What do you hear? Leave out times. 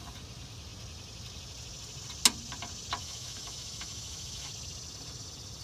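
Scattered metallic clicks and clinks of an adjustable wrench working the drain fitting at the bottom of a hydraulic fluid tank.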